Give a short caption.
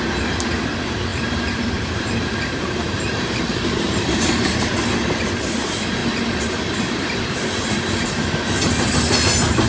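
Loaded coal hopper cars of a freight train rolling past close by, steel wheels on the rails with a few spells of high-pitched wheel squeal.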